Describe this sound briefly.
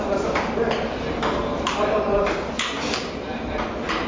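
Table tennis rally.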